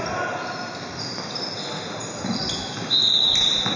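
Basketball game on a wooden court: the ball bouncing and shoes squeaking on the floor as players run, with a longer, high squeak near the end over a steady hiss.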